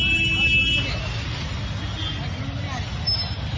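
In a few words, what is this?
car horn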